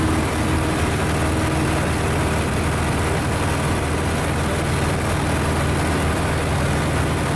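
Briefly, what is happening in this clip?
Engine and propeller of a Just Aircraft Highlander light plane running at a steady, even drone, heard inside the open-framed cockpit in flight.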